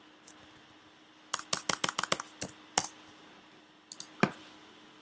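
Computer keyboard typing: a quick run of about eight keystrokes, one more key press a moment later, then two louder clicks near the end.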